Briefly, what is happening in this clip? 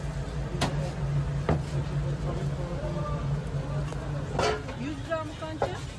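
A steady low mechanical hum under indistinct background voices, with occasional sharp knocks.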